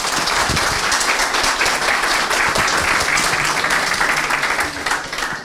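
Audience applauding, a dense clatter of many hands clapping that fades out near the end.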